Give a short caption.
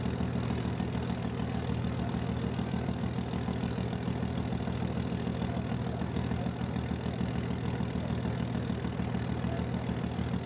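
A boat's engine running steadily, with water churning and rushing along the hull.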